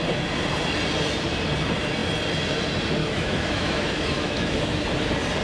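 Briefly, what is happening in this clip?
Freight train's covered hopper cars rolling past at close range: a steady rumble of steel wheels on rail, with a clicking of wheels over the track and a faint high wheel squeal.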